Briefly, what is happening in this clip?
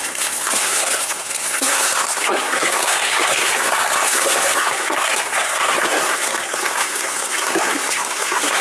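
Hands scooping and splashing in shallow muddy water, with irregular sloshing and trickling.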